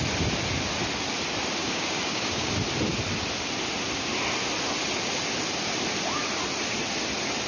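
Tall waterfall pouring down a rock face: a loud, steady rush of falling water.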